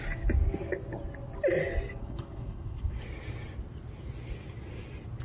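A person's short wordless vocal sound about one and a half seconds in, with a smaller one near the end, over faint low rumble and background hiss.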